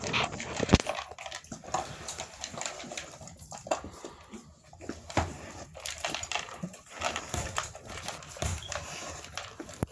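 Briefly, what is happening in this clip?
American bully mother dog and her three-week-old puppies moving about in a wire crate: irregular clicks and scuffling, with occasional small dog whimpers.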